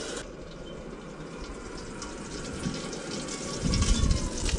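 Small canister gas stove burning under a Cobb grill converted to run on gas, a steady hissing rush, with some low rumbling coming in from about three and a half seconds in.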